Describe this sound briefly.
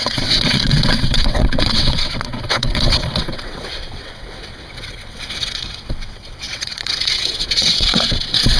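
Rustling and knocking handling noise from a gun-mounted camera as the player moves through tall grass, with a few sharp clicks.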